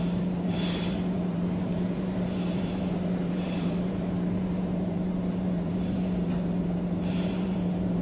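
A woman's soft breathing while she holds a yoga balance pose: a breath about every second at first, then more spaced out, over a steady low hum.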